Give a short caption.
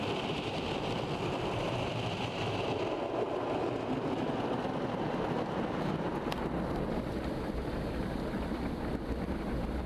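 Belanger Freestyler soft-touch car wash heard from inside the car: foam-cloth brushes scrubbing over the glass and body amid water spray, a loud, steady wash noise.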